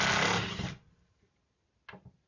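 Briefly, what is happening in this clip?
Cordless drill/driver running in short bursts, backing out the screws that hold the tabletop to the base.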